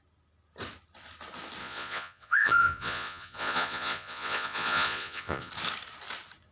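Clear plastic packaging crinkling and rustling as a bagged, folded suit is handled, with a brief high squeak about two and a half seconds in.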